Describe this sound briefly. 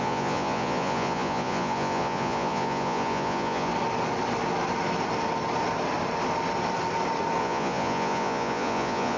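Snack-food extrusion line running: the twin-screw extruder and its conveyors make a loud, steady drone with a constant high whine and lower hum.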